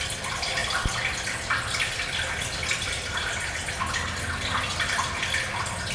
Meramec Levee, Valley Park, Missouri, USA - East Gatewell
Recording of gatewell in eastern section of Valley Park Meramec Levee